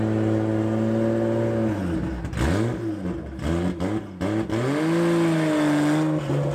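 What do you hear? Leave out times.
Heavily tuned Toyota Supra 2JZ inline-six engine running at a steady note, blipped up and down several times.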